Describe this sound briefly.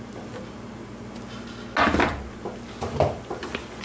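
Tools and small parts handled on a workbench: scattered clicks, knocks and rattles.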